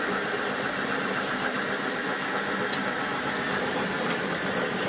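Dynamic crankshaft balancing machine spinning a crankshaft assembly at about 400 RPM, running steadily. The assembly is so far out of balance that the reading is off the scale and the shake can be felt.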